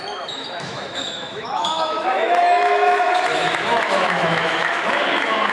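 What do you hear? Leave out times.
Basketball game on a hardwood gym court: many short, high sneaker squeaks as the players move.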